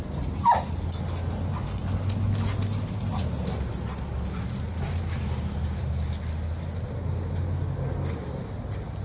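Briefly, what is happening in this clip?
Two Airedale terriers playing.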